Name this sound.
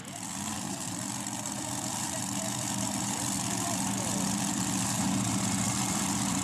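pulling tractor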